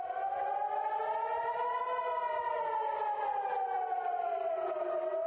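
Civil-defence air-raid siren wailing as a missile-attack warning, sliding slowly up in pitch and then down again. It cuts off suddenly near the end.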